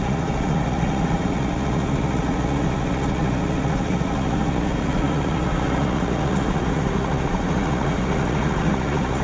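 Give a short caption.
The three-cylinder 1.6-litre Nissan diesel of a Denyo DCA-15SS-N generator set is running steadily at its normal governed speed of about 1500 rpm. It is still warming up and carries no electrical load.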